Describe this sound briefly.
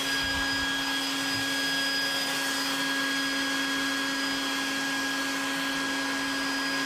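Custom bee vacuum running steadily, a constant motor hum with a hiss of suction, used to suck live bees out of the wall cavity into a hive box.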